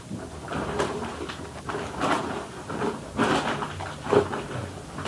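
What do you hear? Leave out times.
Irregular rustling and scraping handling noise close to the phone's microphone, with a few short faint hums mixed in.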